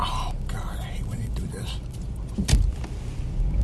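Low road rumble inside a moving car's cabin, with a single sharp thump about three seconds in.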